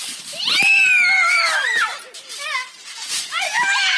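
A child's high-pitched shout, held for about a second and dropping in pitch at its end, starts just under a second in with a sharp thump at its onset. Shorter children's shouts follow.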